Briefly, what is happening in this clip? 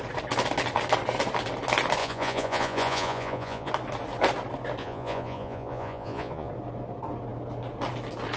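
Plastic bag of shredded cheddar crinkling and rustling as a hand digs into it and scoops cheese with a measuring cup.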